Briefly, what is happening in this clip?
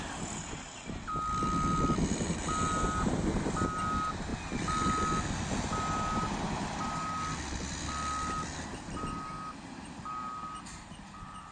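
Caterpillar 120K motor grader's diesel engine running as it works the ground.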